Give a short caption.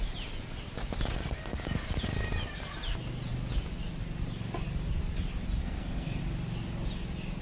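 Footsteps crunching on a gravelly dirt path.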